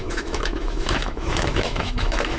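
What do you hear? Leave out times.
Plastic packaging crinkling and rustling as the pouch of a diamond-painting tool kit is handled and opened: many small crackles.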